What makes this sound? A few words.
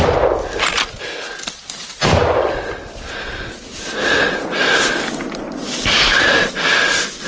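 rifle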